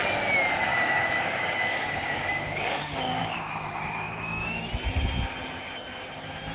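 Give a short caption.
Joysway Bullet RC speedboat's water-cooled 2815 1900KV brushless outrunner motor on a 4S LiPo, whining as the boat runs across the water.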